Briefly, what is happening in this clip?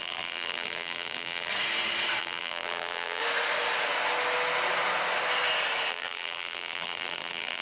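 Handheld angle grinder cutting grooves into a plastered masonry wall, chasing channels to hide electrical wiring. It runs loud without a break, and its pitch sags and climbs back again and again as the disc bites into the wall and eases off.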